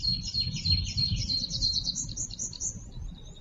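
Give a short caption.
Small songbirds singing phrases of fast-repeated high notes.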